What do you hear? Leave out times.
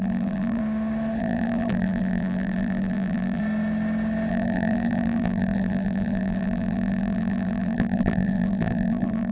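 Ginetta GT5 Challenge race car's engine heard from inside the cockpit, running hard at high revs. The pitch climbs and drops several times as the revs change through the lap.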